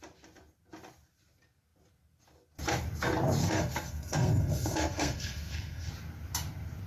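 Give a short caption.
Silicone spatula scraping and tapping against a nonstick kadhai while stirring a crumbly mix of wheat flour, semolina and gram flour roasting in ghee.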